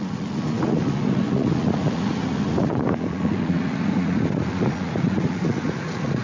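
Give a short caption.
A tuk tuk's engine running while it drives through traffic, heard from the open passenger seat, its note rising and falling with engine speed. Short knocks and rattles come through often, with wind buffeting the microphone.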